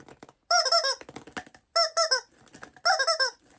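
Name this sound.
squeaky toy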